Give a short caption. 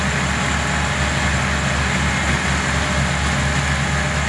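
Diesel engines of several Ploeger self-propelled pea harvesters running steadily as they work the field, with an even low engine throb.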